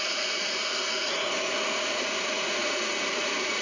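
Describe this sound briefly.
Oreck XL21 upright vacuum's motor, running with the housing open.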